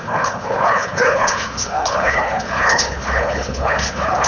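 Dog whining and yipping over and over in short pitched cries, with sharp clicks of its claws on the tiled floor as it walks.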